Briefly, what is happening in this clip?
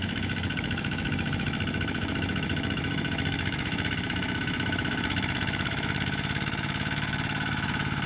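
Kubota RT155 walking tractor's single-cylinder diesel engine running under load, pulling a loaded rice trailer through deep mud.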